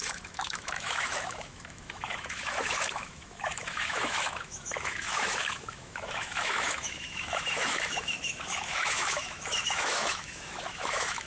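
Shallow water in a flooded rice paddy splashing and sloshing in irregular bursts, about one a second.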